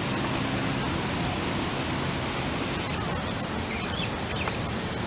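Steady outdoor background noise, an even hiss with no clear source, with a few short, faint, high bird chirps from about three to four and a half seconds in.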